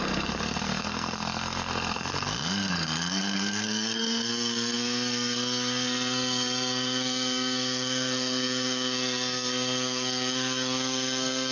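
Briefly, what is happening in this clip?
TSI 120 two-stroke glow engine with a Xoar 17x7 propeller, running on a bench test stand.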